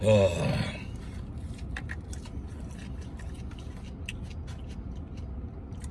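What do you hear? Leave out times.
A plastic fork clicks and scrapes against a takeout container of salad while a man chews, with many small sharp ticks scattered over a steady low rumble.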